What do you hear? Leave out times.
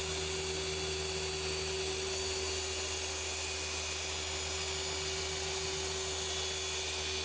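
Rupes LHR15 random-orbital polisher running at a steady speed, its yellow foam pad working polish over car paint during a paint-correction pass. A constant motor hum with one steady whine, unchanging throughout.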